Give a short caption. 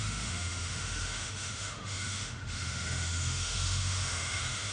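1/28-scale RC drift car sliding its tyres around a printed track mat, a steady rubbing hiss that holds at an even level.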